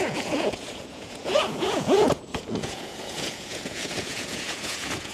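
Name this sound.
tent zipper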